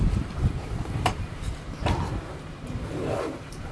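Uneven low rumble aboard a small tour boat out on open water, from wind on the microphone and the boat's motion. Two sharp clicks about one and two seconds in.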